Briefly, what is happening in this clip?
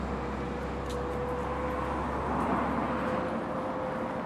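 Road traffic at night: a motor vehicle passing.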